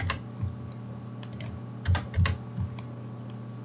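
Computer keyboard keys being typed, a handful of short sharp clicks in two brief clusters, as numbers are entered into fields.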